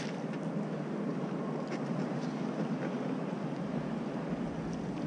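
Steady wind rushing over the microphone on an open boat, with a couple of faint knocks about one and a half seconds in.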